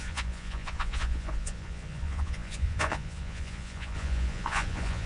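Small plastic Lego pieces and minifigures clicking and tapping as they are handled on a turntable: scattered light clicks, with a sharper knock about two and a half seconds in, over a low steady hum.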